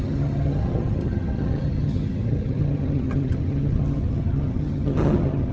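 Steady low hum of indoor background noise with one constant droning tone, and a brief rustle about five seconds in.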